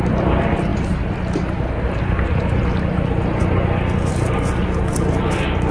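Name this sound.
engine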